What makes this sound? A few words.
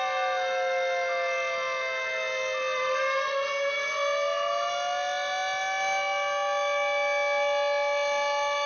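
siren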